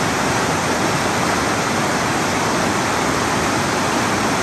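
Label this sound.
river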